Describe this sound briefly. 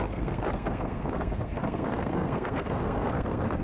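Strong wind buffeting the microphone: a loud, gusty rushing with rapid flutters and a low rumble throughout.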